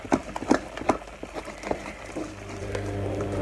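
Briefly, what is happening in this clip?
Hands being rubbed and wiped clean of sticky slime, making a run of small irregular clicks and taps.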